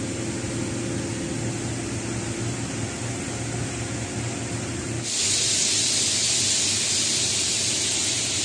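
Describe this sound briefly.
Steady mechanical hum of a paint spray booth's ventilation.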